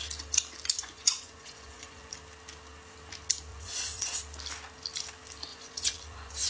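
Close-up eating sounds of braised pig trotter being bitten, sucked and chewed: irregular sharp, wet mouth clicks and smacks over a steady low hum.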